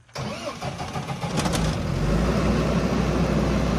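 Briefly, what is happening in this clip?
Atlas Copco QAS90 generator's diesel engine starting.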